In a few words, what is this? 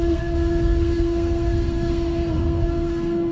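held note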